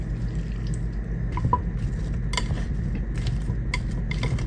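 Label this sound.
chopsticks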